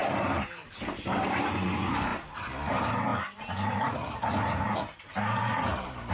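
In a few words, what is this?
dog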